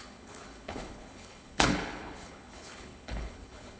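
Feet landing hard as a man jumps down off a low plyometric box onto the gym floor during a kettlebell swing, one sharp thud just under two seconds in. Lighter knocks about a second in and a dull thump near three seconds.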